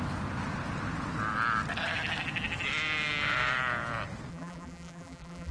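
Zwartbles sheep bleating: a short bleat about a second in, then a fluttering one, and a longer, louder quavering bleat near the middle.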